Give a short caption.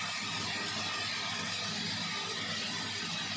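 Moringa seed husk-cleaning machine running steadily at a turned-down, slow speed.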